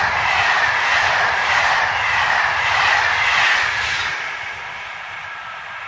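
Passenger train coaches rushing past at speed, their wheels on the rails making a dense rushing noise with a rhythmic clatter and a faint whine that slowly falls in pitch. The noise drops away sharply about four seconds in as the end of the train passes.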